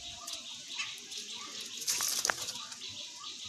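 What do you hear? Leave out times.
Pigeons flocking around a hand of grain.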